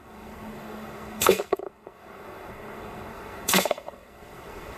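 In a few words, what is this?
air rifle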